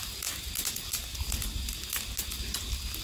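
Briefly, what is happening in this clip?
Gizzard shad crackling and sizzling on a wire grill over charcoal, with close-up chewing and crunching of the grilled fish eaten bones and all: many sharp, irregular clicks over a faint hiss.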